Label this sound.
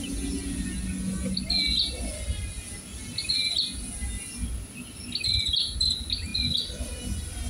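bird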